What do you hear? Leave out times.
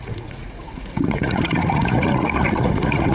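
A scuba diver breathing underwater.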